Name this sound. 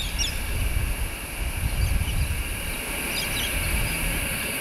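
birds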